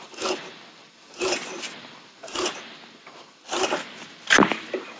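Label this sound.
hand tool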